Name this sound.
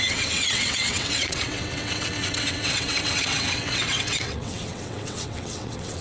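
oven rack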